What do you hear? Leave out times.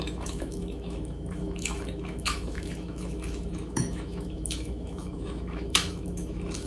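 A person chewing a mouthful of soft Hamburger Helper pasta, with scattered sharp clicks as a fork scrapes and taps the plate, over a steady low hum.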